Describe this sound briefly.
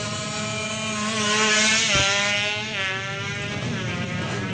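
Drag-race motorcycle engines launching and accelerating hard.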